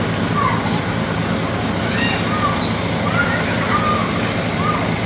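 A string of short, rising-and-falling animal calls, several a second at times, over a steady low hum.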